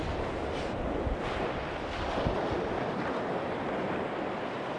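Small waves breaking and washing up the beach, with wind buffeting the microphone; a steady rush of surf noise.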